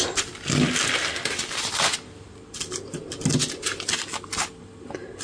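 Small plastic bags of leftover square diamond-painting drills being handled and moved about in a box: faint crinkling and rustling with scattered light clicks.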